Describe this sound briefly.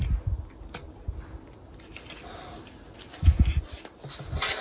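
Small plastic housing parts handled and pressed together by hand: scattered soft knocks and light clicks.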